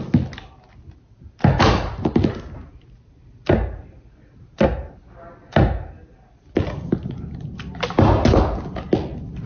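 A partly filled plastic water bottle and a small wooden block knocking and thunking on a wooden tabletop during bottle-flip attempts. The knocks come about every one to two seconds and bunch closer together near the end.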